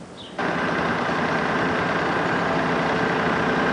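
Heavy metalworking machine tool running and cutting a metal part, a steady mechanical noise with a faint whine that starts suddenly about half a second in.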